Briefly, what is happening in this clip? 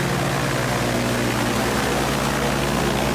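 Viking aircraft engine on a Rans S-12 ultralight running steadily on the ground.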